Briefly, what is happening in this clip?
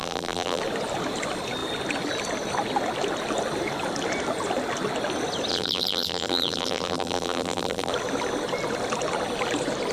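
Tropical forest ambience: a dense, steady chorus of insects and birds, with short high chirps repeating throughout.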